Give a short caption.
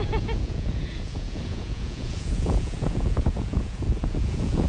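Strong wind buffeting the microphone over surf breaking on a rocky shore.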